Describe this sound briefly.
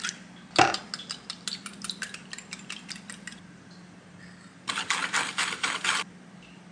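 A run of kitchen handling sounds during baking prep, in separate short stretches: a foil butter wrapper crinkling, eggs cracked into a glass cup, clinks and knocks of steel and glass bowls and utensils, and flour shaken through a mesh sieve.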